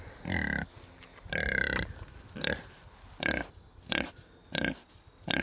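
Pigs making short calls at a fence, about one a second.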